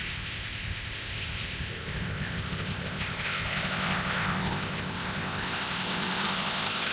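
A vehicle driving past on a rain-soaked street: engine hum and tyre hiss on the wet road swell from about one and a half seconds in and ease off near the end.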